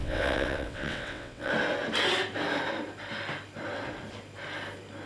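A woman breathing fast and hard, short noisy breaths about two a second, growing fainter toward the end.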